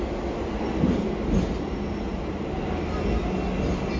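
Hong Kong double-decker tram running along street track, heard from on board: a steady rumble and rattle of the car, with a couple of knocks between one and two seconds in.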